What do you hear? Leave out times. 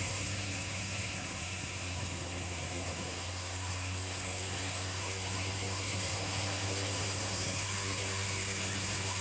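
Diesel engine of a heavy cargo truck climbing a steep hill, a steady low drone that grows steadily louder as it approaches.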